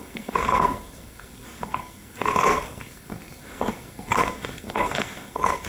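Dogs chewing on their chews, short crunching bites coming irregularly about once a second.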